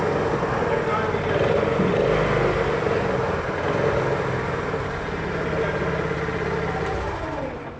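Honda CB350's air-cooled single-cylinder engine idling with a steady, heavy beat, with a small blip of throttle about one and a half seconds in. The engine sound drops away near the end.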